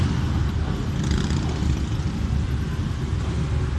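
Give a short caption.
Engines of a long stream of motorcycles riding past in procession, a steady mixed drone of many bikes.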